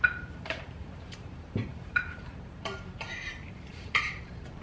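Cutlery and serving utensils clinking against plates and dishes at a meal table: about nine scattered, sharp clinks, a few ringing briefly.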